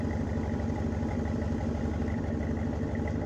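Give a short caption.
Cadillac Escalade ESV V8 idling steadily through a Flowmaster Super 44 muffler, heard at the exhaust tip.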